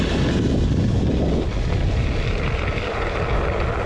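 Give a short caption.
Wind rushing over the microphone and tyre noise from a Onewheel electric board rolling down a wet, hail-strewn paved trail.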